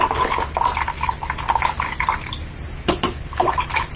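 A paintbrush rinsed in a water container, sloshing water with a few irregular light knocks against the container's sides as the black acrylic paint is washed out.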